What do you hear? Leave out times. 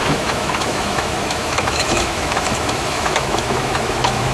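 Car cabin noise recorded by a dashcam while driving: a steady road and engine hum with a few scattered sharp clicks.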